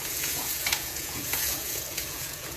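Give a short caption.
Carrot kinpira sizzling in oil in a frying pan while being stirred, with a few sharp clicks of the utensil against the pan.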